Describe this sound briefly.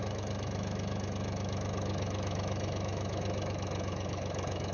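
Powertrac Euro tractor's diesel engine working hard as the tractor is driven through deep mud.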